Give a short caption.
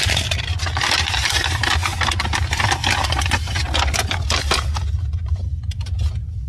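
Coffee grinder grinding beans.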